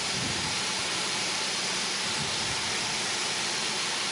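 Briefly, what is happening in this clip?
Cockpit noise of a single-engine light aircraft on final approach: the engine and propeller running steadily under a dense, even rushing noise, with a few dull low bumps now and then.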